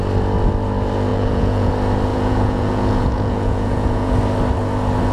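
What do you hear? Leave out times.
Honda Zoomer-X scooter's small single-cylinder four-stroke engine running steadily under way.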